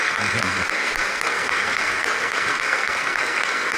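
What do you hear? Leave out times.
Audience applauding.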